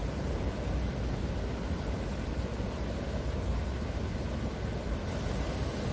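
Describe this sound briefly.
Steady, unbroken rush of the Benang Kelambu waterfall, water cascading and flowing in a constant even hiss.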